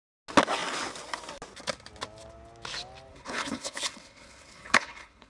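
Skateboard on asphalt: a loud clack as the sound comes in, rolling noise and a few smaller knocks, then a sharp slap of the board on the ground about four and a half seconds in. A short pitched call sounds near the middle.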